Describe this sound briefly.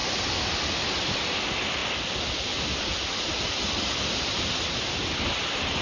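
Large cascading waterfall: a steady rush of water pouring over rock into a shallow, rocky pool.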